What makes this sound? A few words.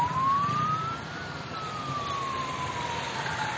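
siren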